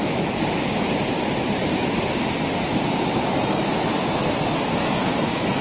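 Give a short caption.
Creek waterfall cascading over rock ledges: a steady, even rush of white water.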